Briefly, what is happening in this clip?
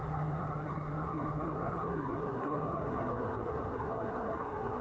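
Jet airliner passing high overhead: a steady, distant engine rumble.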